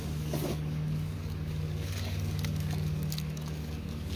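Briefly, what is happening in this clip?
A steady low mechanical hum, like an engine running, with a few brief rustles of plastic bags being handled.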